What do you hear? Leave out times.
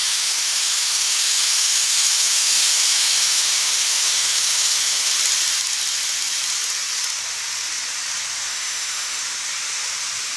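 Model train of a Tokyu 2000 series running on plastic track.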